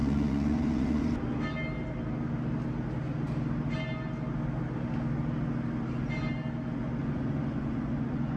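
A train's engine idling in a steady low drone at the station. About a second in it cuts to a slightly quieter, lower hum, with short faint tones rising out of it three times.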